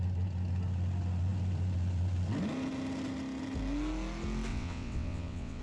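Drag-racing cars' engines held at a loud, steady drone on the start line, then launching about two seconds in. The engine note rises sharply and climbs in steps through the upshifts as the cars pull away.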